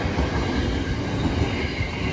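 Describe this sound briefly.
JR 209 series electric commuter train running alongside at close range, wheels clicking over the rail joints.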